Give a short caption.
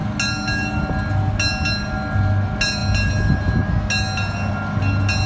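Ride train's horn blowing two long chord blasts.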